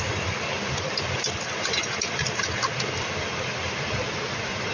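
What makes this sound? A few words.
torch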